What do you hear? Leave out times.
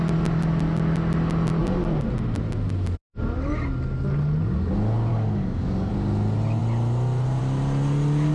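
Toyota KE70 Corolla's 7A-GE four-cylinder engine heard from inside the cabin, revving up and down again and again as it is driven hard on track.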